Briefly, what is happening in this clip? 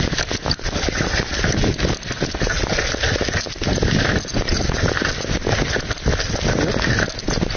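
Bicycle rattling and jolting over a rough road, with wind buffeting the microphone as it rides.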